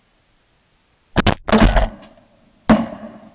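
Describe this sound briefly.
Duck hunters' shotguns firing.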